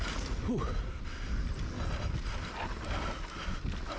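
Electric mountain bike ridden fast down a dry dirt trail: wind buffeting the camera microphone, tyres rolling on loose dirt and the bike rattling over bumps. A short creak rises in pitch about three-quarters of a second in.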